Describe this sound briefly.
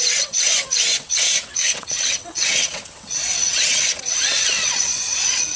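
Electric motor and geartrain of an RC rock crawler whining under throttle as it climbs over rocks.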